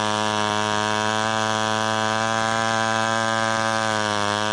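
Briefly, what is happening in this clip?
Stihl two-stroke chainsaw running at steady high revs under load as it rips lengthwise through a coconut palm trunk, its pitch dipping briefly a few times as the bar bites harder.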